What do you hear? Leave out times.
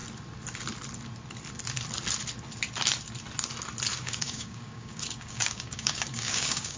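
Clear plastic bags crinkling and rustling in irregular bouts as hands handle and open bagged plastic miniatures.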